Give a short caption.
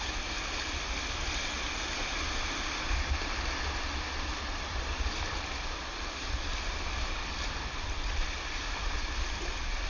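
River whitewater rushing steadily around a kayak, with a low rumble of wind buffeting the microphone.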